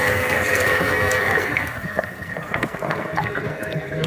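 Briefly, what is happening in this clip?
Water rushing and splashing along the hull of an inflatable boat under way with an electric outboard.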